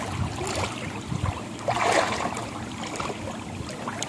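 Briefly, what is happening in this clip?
River water lapping and sloshing around a man wading in the shallows, with a few brief splashes and an uneven low rumble.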